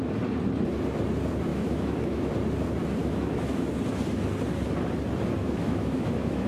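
Passenger boat under way: a steady low engine rumble mixed with rushing water, and wind buffeting the microphone.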